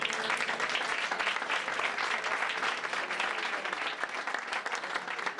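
Audience applauding, a dense steady clapping, with the last held keyboard notes dying away at the start.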